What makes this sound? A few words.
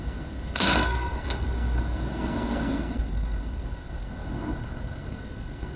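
fan guard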